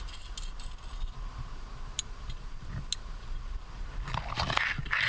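A climber moving on rock with a rack of trad gear: a few small sharp clicks from the hardware, then a rough scraping rustle near the end, over a steady low rumble.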